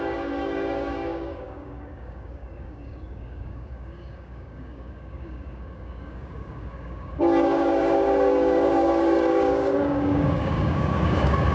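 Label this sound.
freight train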